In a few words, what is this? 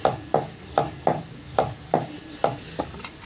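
rolling pin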